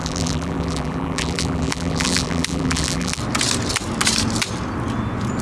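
Daisy 880 multi-pump air rifle being pumped: about five strokes of the underlever, each a sharp clack with a rush of air, charging the gun for a shot. A steady low hum runs underneath.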